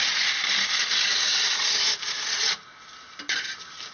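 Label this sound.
concrete slab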